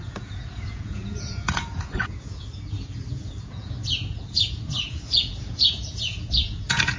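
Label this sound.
cooking sounds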